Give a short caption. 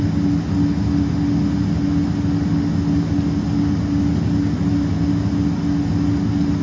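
Boeing 767-300ER's turbofan engines idling, heard from inside the cabin at a window seat: a steady hum with a constant droning tone.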